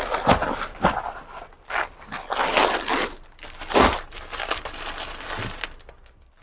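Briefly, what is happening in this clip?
Crinkly packaging and saree fabric rustling as sarees are handled.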